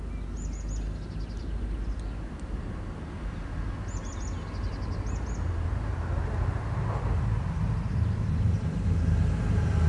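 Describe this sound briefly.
A low rumble growing steadily louder.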